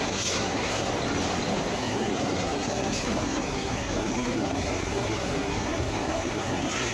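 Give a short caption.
Automatic bottle-filling line running: the chain conveyor carrying plastic detergent jugs and the filling machinery make a steady mechanical noise, with scattered sharp clicks.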